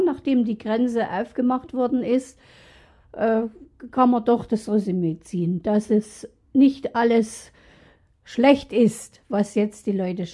Produktion: Deutschlandradio Kultur/Norddeutscher Rundfunk 2009
18 August 2009, 17:17